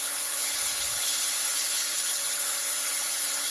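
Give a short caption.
Cordless drill with a twist bit in the chuck, running free at a steady speed: an even motor and gearbox whine that holds without change.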